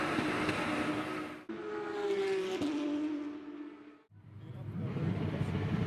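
Porsche GT3 Cup race cars' 4.0-litre flat-six engines at speed. The sound cuts off suddenly about one and a half seconds in. One engine's note then falls in pitch as the car goes by and fades out about four seconds in, and a lower rumble from several cars builds up after that.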